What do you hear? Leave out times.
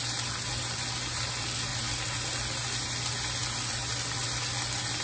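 Yellow squash and onions frying in oil in a cast-iron skillet, a steady sizzle as they brown, over a low steady hum.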